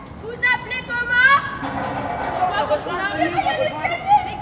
This place will be (most probably) soon destroyed. The real estate developer Matexi plans to build luxury housing on an area of more than 2 hectares of green space in the heart of the city of Liege.
In the meantime, kids are playing around, they imagine some stories and some souls in the building.
(we were recording from the window and they were in the grass below)
Wallonie, België / Belgique / Belgien, 7 July, 16:54